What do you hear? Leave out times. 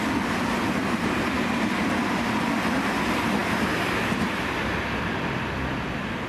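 Tobu 50000-series electric trains passing, with a run of clacks from the wheels over the rail joints.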